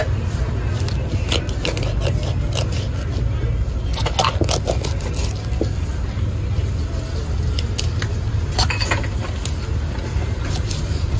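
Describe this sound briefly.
Kitchen clatter: scattered clinks, clacks and scrapes of utensils and dishes over a steady low hum.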